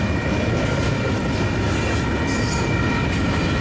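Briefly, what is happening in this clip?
Double-stack intermodal freight train rolling past: a steady rumble of the container cars with scattered wheel clatter, and steady high-pitched tones held over it.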